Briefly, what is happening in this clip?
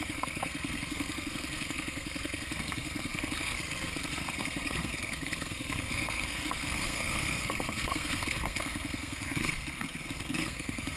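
Yamaha YZ250F's four-stroke single-cylinder engine running as the bike is ridden over rough trail, heard up close from the bike, with scattered sharp knocks from the bike jolting over bumps.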